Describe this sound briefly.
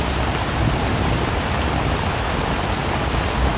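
Steady rain-like hiss with scattered faint ticks.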